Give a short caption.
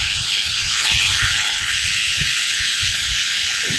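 Electric hair clippers buzzing steadily as they trim the sideburns and front hairline.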